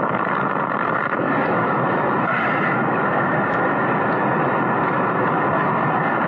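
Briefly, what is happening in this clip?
Steady running noise of a vehicle driving along a dirt track: engine, tyre and wind noise that holds even throughout.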